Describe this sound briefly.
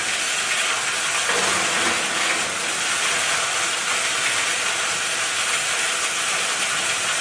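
Plastic pipe granulator running while plastic pipe is fed into its hopper and chopped up by the rotor knives: a loud, steady grinding hiss.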